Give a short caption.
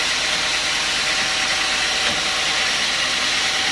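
A home-built horizontal band sawmill running steadily, its engine and blade making a dense, even noise.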